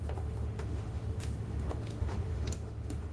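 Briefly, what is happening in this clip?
Close-up eating sounds: wet chewing and mouth clicks as spicy boneless chicken feet and dumplings are eaten, with chopsticks and a wooden spoon tapping and scraping a glass plate, over a steady low hum.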